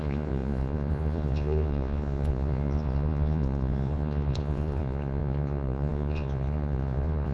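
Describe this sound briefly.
Steady low rumble of city and harbour background noise, with a faint engine-like hum and a few small ticks.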